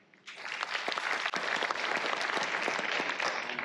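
Audience applauding: many hands clapping together, starting about half a second in and keeping up steadily.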